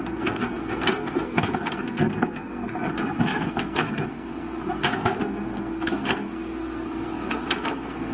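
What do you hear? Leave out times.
Caterpillar 312BL excavator's diesel engine running steadily under working load, with frequent sharp cracks and knocks as the machine breaks and shifts brush, soil and rock.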